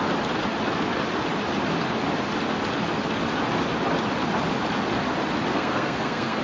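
Heavy rain falling steadily: a dense, even hiss with much of its weight low down and no distinct drops or claps standing out.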